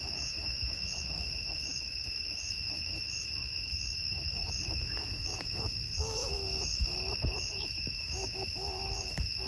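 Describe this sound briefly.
Steady chorus of night insects, crickets among them, with a pulsing high chirp.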